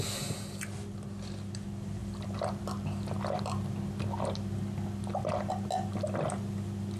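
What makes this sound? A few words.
drinking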